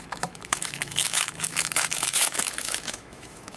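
A wrapper on a pack of 2010 Prestige football cards being torn open and crumpled: a dense crinkling crackle that lasts about three seconds, loudest in the middle.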